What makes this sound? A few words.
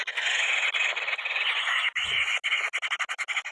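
kingfisher chick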